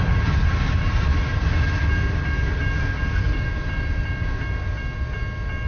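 Empty ballast hopper cars of a freight train rolling past, a low rumble that slowly fades as the last car goes by and the train moves away.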